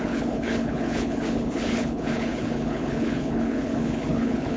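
Paintbrush drawn along a pine bed rail, brushing on varnish in a few short, irregular strokes, over a steady electrical hum.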